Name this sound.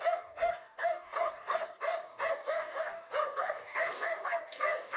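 dog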